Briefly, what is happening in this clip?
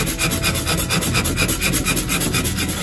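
A coping saw cuts through a wooden rifle stock in short back-and-forth strokes, cutting out a skeleton opening.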